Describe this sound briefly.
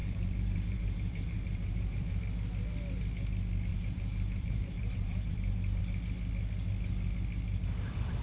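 Ford Gran Torino's engine idling with a steady low rumble.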